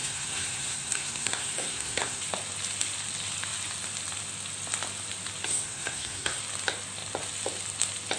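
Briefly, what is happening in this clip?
Sliced onion and garlic sizzling in oil in a metal wok, stirred with a wooden spatula that scrapes and taps against the pan in many short clicks.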